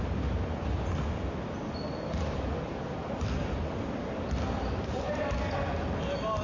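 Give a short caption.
Basketball bouncing on a hardwood court during play, with short high squeaks from shoes and players' voices calling out, all echoing in a large sports hall.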